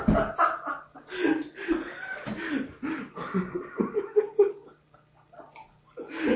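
A man laughing in a rapid run of bursts for about five and a half seconds, then one more short burst of laughter near the end.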